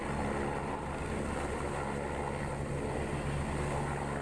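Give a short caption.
AgustaWestland AW109 Grand helicopter running on the ground with its rotor turning.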